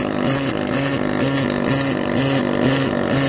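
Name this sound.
welding arc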